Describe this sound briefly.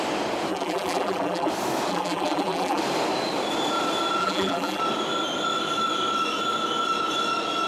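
Inside an R142A subway car running at speed through the tunnel.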